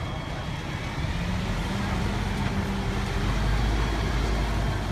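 Scania P400 aerial fire truck's diesel engine running as the truck moves slowly past, with a low, steady rumble that grows louder toward the middle.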